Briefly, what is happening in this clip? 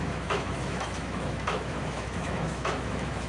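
New Holland 377 conventional small square baler running off a tractor.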